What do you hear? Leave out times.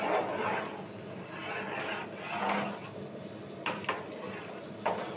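Ladle stirring a watery spice mixture in an aluminium pot, swishing through the liquid and knocking against the metal several times.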